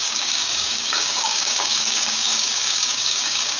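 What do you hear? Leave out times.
Fish steaks shallow-frying in hot oil in a pan: a steady sizzling hiss with small scattered pops and crackles.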